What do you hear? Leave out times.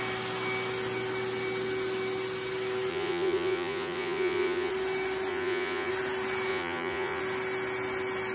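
Small electric blower-vacuum motor switching on and spinning up.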